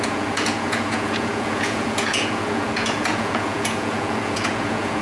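Scattered light clicks and taps at an uneven pace, over a steady low hum.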